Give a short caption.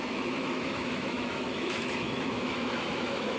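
An EN71 electric multiple unit running past close by: a steady rumble of wheels on the rails.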